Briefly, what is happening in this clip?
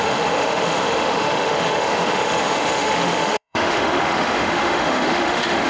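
GE through-the-wall air conditioner running, heard from its outdoor side: a steady compressor hum and condenser fan noise with a few constant tones.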